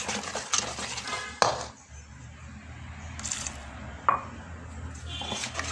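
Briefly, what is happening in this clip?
Wire balloon whisk beating cake batter in a stainless steel bowl, its wires rapidly clicking and scraping against the metal.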